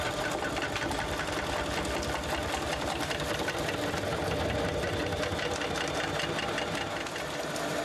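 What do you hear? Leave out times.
Palmer Solia vegetable cutting machine running: a steady electric-motor hum under the fast, dense clatter of its spinning blade disc slicing whole cucumbers into rounds.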